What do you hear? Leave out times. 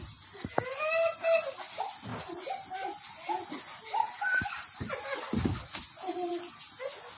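Children's voices and chatter as they play a game, quieter than close speech, with a few short knocks.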